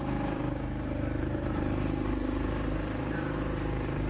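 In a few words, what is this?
motorcycle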